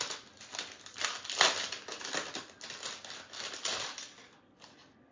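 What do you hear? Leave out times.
Clear plastic packaging crinkling and rustling as a packet of beaded bracelets is unwrapped by hand, with small clicks mixed in.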